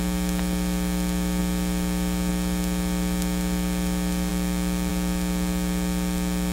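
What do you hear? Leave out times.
Steady electrical mains hum with a faint hiss behind it, unchanging throughout, in the audio of a VHS tape playback.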